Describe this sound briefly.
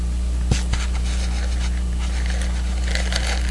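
A steady low electrical hum, with scattered small clicks and scrapes of handling noise as the taped mirror assembly is held up and moved.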